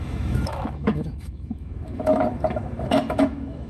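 Steel truck gearbox parts clanking against each other, with ringing metallic knocks: one about a second in, then a cluster around two seconds and another around three seconds.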